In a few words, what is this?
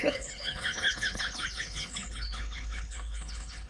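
bird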